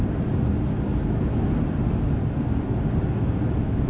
Soundscapes > Indoors
Airplane rolling and take off from the passenger seat
The sound of the airplane rolling and taking off. You can also hear the sound of the airplane retracting the wheels at #0:37 and the flaps at #1:48 Recorded with Tascam Portacapture X6